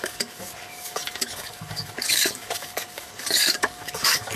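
A porcelain plank tile floor being wiped and scrubbed wet: four loud rasping swishes, with many small clicks and knocks between them.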